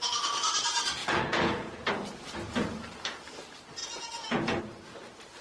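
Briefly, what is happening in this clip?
Goat kids bleating.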